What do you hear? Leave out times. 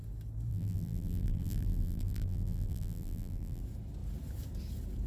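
A 2004 Chevrolet Tahoe's V8 engine and road noise heard from inside the cabin while driving slowly.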